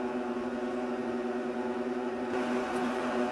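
IBM/Lenovo System x3650 M4 rack server running, its cooling fans giving a steady hum with a few held tones.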